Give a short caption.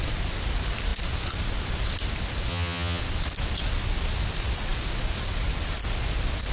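Paca feeding at a pile of avocados and bananas: about a dozen faint, irregular clicks of gnawing over a steady low hiss.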